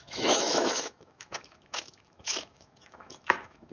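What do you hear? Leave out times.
Close-miked eating: a man biting and chewing braised duck and gnawing the meat off the bones, with many sharp wet clicks.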